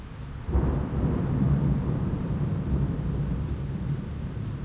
Distant Thunder
Stereo recording in a farm on iPhone SE with Zoom iQ5 and HandyRec. App.
ambience, farm, field-recording, hong-kong, nature, thunder